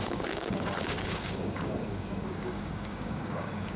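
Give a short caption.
A possum biting and chewing bread.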